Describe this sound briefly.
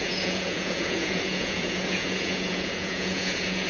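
Covered goods wagons of a long freight train passing at speed: a steady rush of wheel and rail noise with a low steady hum beneath it.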